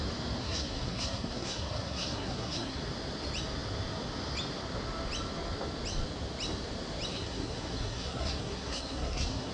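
Birds calling: a steady run of short, rising chirps, about two a second, over low, steady outdoor background noise.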